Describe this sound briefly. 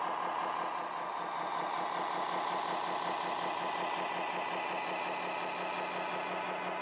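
Steady engine sound from a radio-controlled six-wheel truck crawling slowly.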